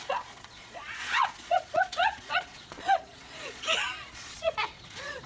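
A woman laughing in quick, repeated short bursts, about three a second, breaking into louder, higher peals about a second in and again about three and a half seconds in.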